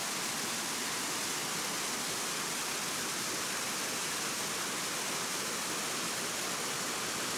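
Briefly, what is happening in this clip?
Steady rushing of a mountain waterfall pouring into a pool.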